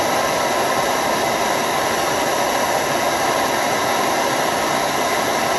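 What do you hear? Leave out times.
Blowtorch flame hissing steadily while it heats a brass piece to a red glow for annealing.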